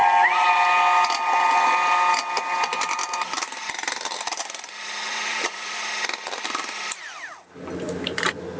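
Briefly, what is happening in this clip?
Electric hand mixer whipping heavy cream in a glass bowl.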